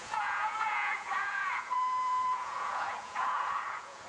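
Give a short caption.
Distant jet noise from the Red Arrows' BAE Hawk T1 formation overhead: a steady rushing haze.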